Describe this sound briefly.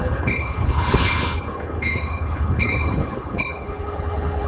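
Diesel locomotive's engine rumbling steadily as it rolls.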